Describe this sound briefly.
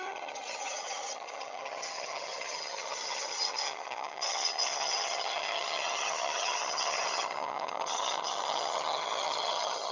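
Recorded Class 25 diesel engine sound played by the model locomotive's DCC sound decoder through a passive radiator speaker, growing louder as the model approaches and passes.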